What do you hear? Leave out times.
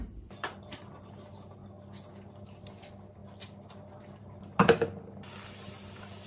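Kitchen work: scattered clicks and clinks of utensils and dishes.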